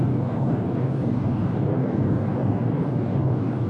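Steady low drone of a B-17 Flying Fortress's Wright Cyclone radial engines in flight, one engine feathered on the landing approach.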